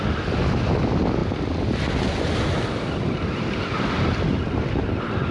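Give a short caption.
Small waves washing onto a sandy beach, with wind buffeting the microphone.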